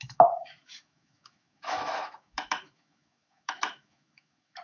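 Sparse light clicks and taps, the loudest just under half a second in, with a short soft hiss about two seconds in.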